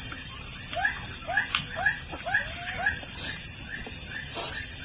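A run of short, squeaky calls from an animal, each rising and falling, about two a second, over the steady high buzz of a night insect chorus.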